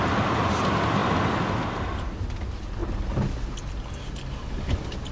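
Car cabin noise while driving: a steady hiss of road and wind noise over a low engine hum. The hiss drops away about two seconds in, leaving the low hum and a few faint clicks.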